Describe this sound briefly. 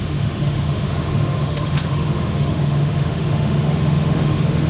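A motor engine running steadily.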